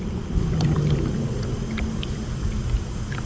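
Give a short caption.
Kayak paddling: paddle blades dip and splash in the water against a steady low rumble of wind on the microphone.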